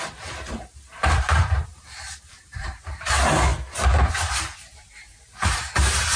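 Plastic laundry basket scraping and knocking on the floor as a baby pushes and handles it, in three rough bursts, the last cutting off suddenly near the end.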